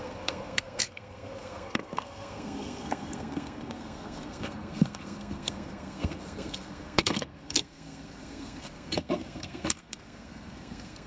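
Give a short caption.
Plastic interior trim panels of a 2019 Toyota RAV4 being handled and unclipped under the dashboard: scattered clicks, knocks and rattles.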